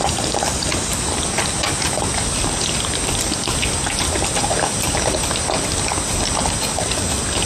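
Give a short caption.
A dog eating wet soup from a bowl: irregular lapping and chewing with scattered clicks against the bowl, a few of them sharper and louder.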